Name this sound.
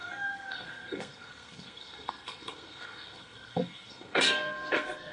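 knife chopping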